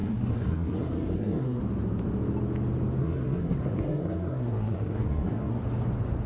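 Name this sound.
electric motor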